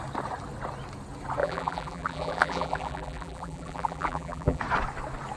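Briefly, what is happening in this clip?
A small hooked fish thrashing at the water's surface beside a boat, splashing in irregular bursts, over a low steady hum.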